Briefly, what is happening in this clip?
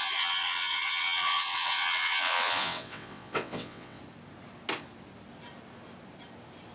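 Handheld Work Sharp electric belt sharpener grinding the edge of a steel shovel blade on its coarse belt, run in four trigger bursts: a brief one.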